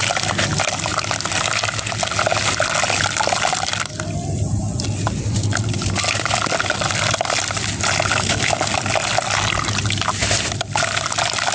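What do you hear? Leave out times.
Dried red sand-cement chunks crushed and crumbled by hand into a bucket of water: a continuous gritty, crunchy crackle of falling grains mixed with wet splashing and sloshing, with three short lulls.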